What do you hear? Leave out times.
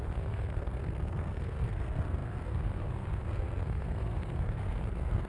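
Steady low wind rumble from airflow over the onboard camera of a Skywalker 1900 FPV plane in flight, with a faint steady hum underneath.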